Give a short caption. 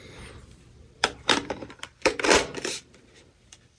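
Plastic Nerf foam-dart blasters being reloaded by hand: a string of separate clicks and clacks with short sliding scrapes as darts are pushed in and priming slides and breeches are worked.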